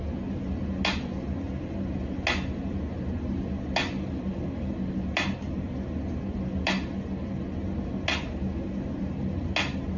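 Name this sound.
metronome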